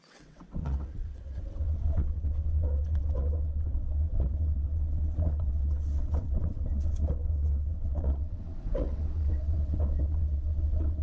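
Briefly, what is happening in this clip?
A wheeled hand cart rolling over a dirt path and grass.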